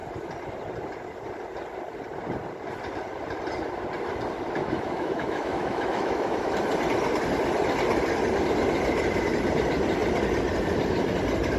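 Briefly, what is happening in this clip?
A New York City subway train running along an elevated steel track structure.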